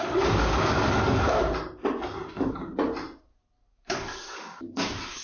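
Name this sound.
sewing machine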